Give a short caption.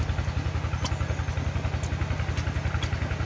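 An engine runs steadily with an even low hum, and a few sharp clicks sound over it.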